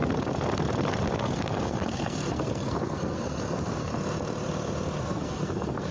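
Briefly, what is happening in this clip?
A vehicle driving along, its engine running under wind rush on the microphone.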